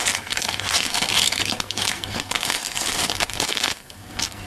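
Clear plastic bag crinkling as it is handled, in quick irregular crackles that thin out near the end.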